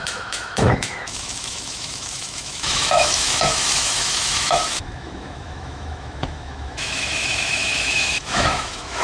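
Marshmallows sizzling in fat in a non-stick frying pan on a gas hob, after a few sharp clicks at the start. Near the end, Rice Krispies are poured into the pan, followed by a few knocks.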